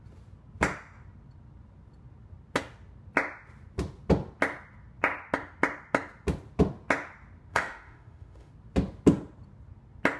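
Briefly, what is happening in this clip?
Rhythmic hand clapping in a syncopated pattern, the top line of a body-percussion piece.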